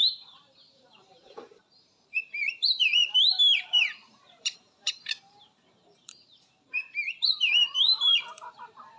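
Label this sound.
magpie-robin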